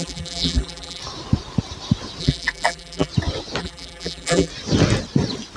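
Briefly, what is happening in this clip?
Spinning reel being cranked at close range to reel in the line, giving a run of irregular light clicks and ticks from the reel and the hands on the rod.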